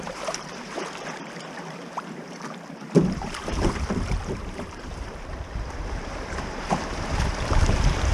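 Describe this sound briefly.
Rippling river current rushing and splashing against a kayak's hull as it runs a riffle.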